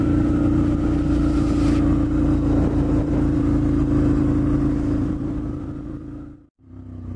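Motorcycle engine running at a steady pitch while riding, with wind rush; it fades and cuts off about six and a half seconds in, and a man's voice begins at the very end.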